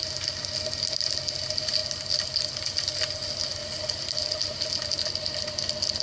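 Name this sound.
underwater ambience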